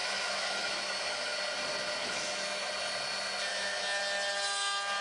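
Eight-spindle 4-axis CNC wood router carving wooden blanks: the router spindles whine steadily, with several held tones over the noise of the bits cutting wood.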